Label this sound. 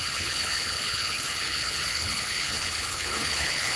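fishing reel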